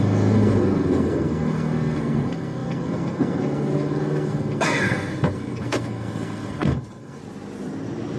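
Renault Trucks D 2M's diesel engine running while the truck is driven, heard from inside the cab. Four sharp knocks come at about five to seven seconds in, and the engine sound is quieter after the last one.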